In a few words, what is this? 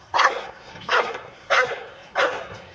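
dog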